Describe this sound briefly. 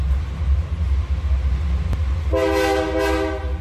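Diesel locomotives of a freight train approach with a steady low engine rumble.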